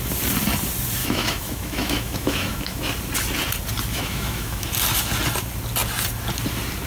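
A person chewing and crunching small crisp MRE vanilla cookies, with irregular crunches and light clicks.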